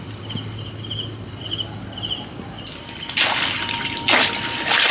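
Insects chirping in short, evenly spaced pulses, then, about three seconds in, three loud swishing rushes as a person pushes through dense leafy undergrowth.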